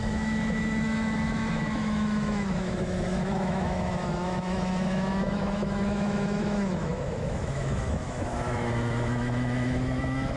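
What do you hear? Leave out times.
Rotax Max Senior 125cc two-stroke single-cylinder kart engine at racing pace, heard from on board.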